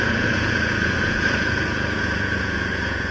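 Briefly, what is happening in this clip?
Kawasaki Ninja 300's parallel-twin engine heard while riding.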